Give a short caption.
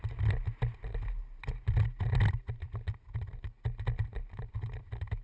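Wind buffeting the microphone of a helmet-mounted camera on a downhill mountain bike running fast down a dirt trail, a constant deep rumble, with rattling and knocks from the bike over rough ground. The rumble drops out briefly a few times.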